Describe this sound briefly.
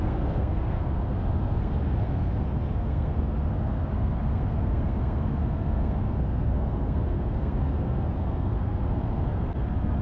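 Kenworth K200 cab-over's Cummins diesel engine running steadily under load as the truck and its double trailer set climb the range, heard from outside the cab window with heavy wind and tyre noise.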